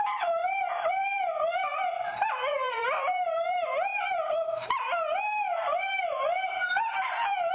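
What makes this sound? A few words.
dog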